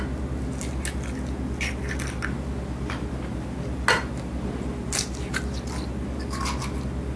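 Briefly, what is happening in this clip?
Eggs being cracked one by one into a bowl: sharp taps of shell on the bowl's rim.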